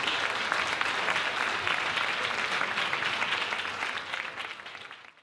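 Audience applauding, many hands clapping at once; the applause fades over the last second or so and cuts off just before the end.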